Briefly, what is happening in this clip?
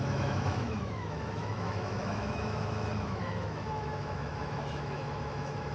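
DAF SB200 Wright Commander single-deck bus's diesel engine and gearbox whining under acceleration.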